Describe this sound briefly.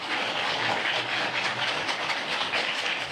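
Audience applauding.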